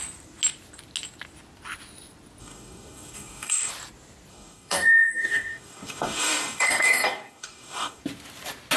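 Metal tools or parts clinking and knocking as they are handled and set down on a workbench, some strikes ringing briefly. The sharpest click comes just before halfway, and a busier clatter follows in the last third.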